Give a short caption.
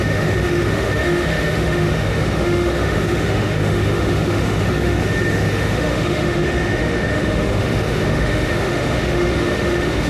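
Cargo crane machinery running steadily as it hoists a grab loaded with grain: a continuous hum with two steady whining tones, one low and one high.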